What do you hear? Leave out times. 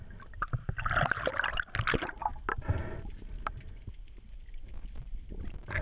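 Underwater sound heard through a GoPro's waterproof housing: muffled water movement and gurgling, broken by many sharp clicks and knocks.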